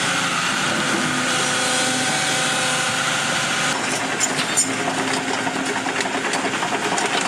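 Hydraulic excavator's diesel engine and hydraulics running steadily, with several whining tones over the engine; one higher whine drops out about halfway through.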